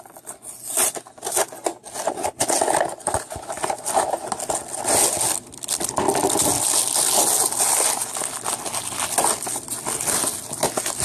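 Packaging of a blind-box model car being torn open and handled, with a continuous crinkling crackle full of small snaps and rustles.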